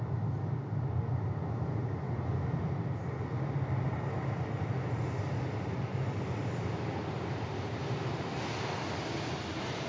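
A São Paulo Metro Frota I train arriving at an underground station: a steady low rumble from the tunnel, which grows from about nine seconds in into louder, hissing wheel-and-rail noise as the cars run in along the platform.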